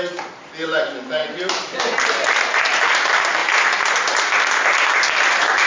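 A roomful of people applauding, starting about two seconds in after a few spoken words: many hands clapping at once, steady and dense.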